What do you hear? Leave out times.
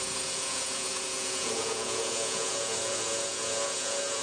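Ajax CNC carbide-tipped circular cold saw running.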